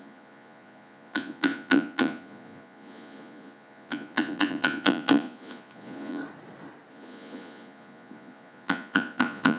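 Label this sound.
hammer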